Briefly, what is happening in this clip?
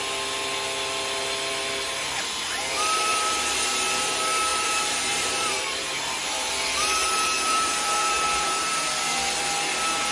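Cordless stick vacuum cleaner running with a steady motor whine.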